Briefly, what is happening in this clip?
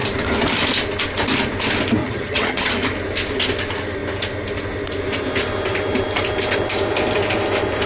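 A network video recorder's case fan running with a steady low whir, over many irregular light clicks. The fan is being left to spin down after its case fan mode was switched to Auto.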